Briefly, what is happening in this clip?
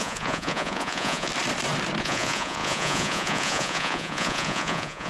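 Large clear plastic sheet rustling and crackling continuously as it is spread out and shaken by hand.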